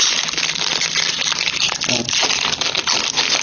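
Foil wrapper of a Topps baseball card pack crinkling and tearing as it is pulled open by hand, a dense continuous crackle.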